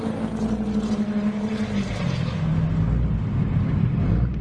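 Diesel pickup truck accelerating hard down a drag strip. Its engine note holds steady, then drops in pitch about two seconds in.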